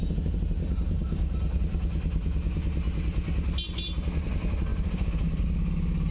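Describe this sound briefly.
Steady engine and road noise from a vehicle driving through town traffic, with a few short high-pitched beeps scattered through.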